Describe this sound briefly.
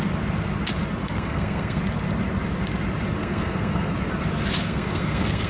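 Steady low rumble of a shuttle bus running, heard from inside the passenger cabin, with a few sharp clicks and faint voices in the background now and then.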